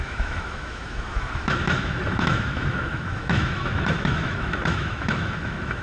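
Aerial firework shells bursting overhead: about nine sharp bangs, several in quick pairs, between about one and a half and five and a half seconds in, over a steady background noise.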